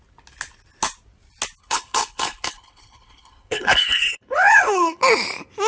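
A quick run of about eight short, sharp mechanical clicks, followed by a few cat meows that rise and fall in pitch near the end.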